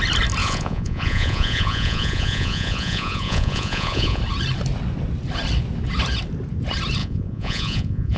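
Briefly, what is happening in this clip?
Spinning reel cranked to retrieve a lure, its gears whirring in stretches with short pauses, over a low rumble of wind on the microphone.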